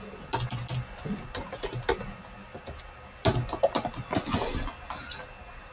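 Typing on a computer keyboard: scattered keystrokes in short runs, stopping about three-quarters of the way through.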